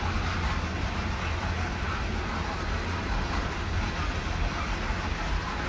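Coal hopper cars of a freight train rolling past: a steady rumble of steel wheels on rail.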